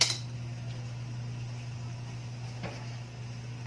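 One sharp metallic clank of the aluminium pot's lid about a fifth of a second in, over a steady low hum; a faint tick near three seconds.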